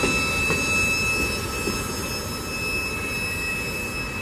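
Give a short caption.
Freight cars rolling past on the rails, with a heavy wheel rumble and rail clatter.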